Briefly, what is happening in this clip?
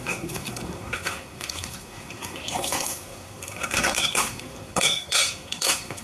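A metal spoon clinking against a stainless steel canning funnel and cooking pot as pineapple chunks are spooned into glass jars. Bursts of sharp clinks, some with a brief ring.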